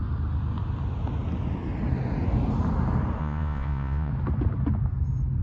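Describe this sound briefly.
Low, steady rumble of an approaching diesel freight train.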